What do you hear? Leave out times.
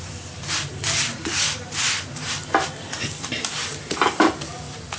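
Wooden spatula pressing and scraping a chapati around a nonstick tawa in repeated short strokes.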